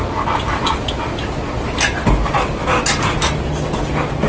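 A dog panting softly, with a few light clicks.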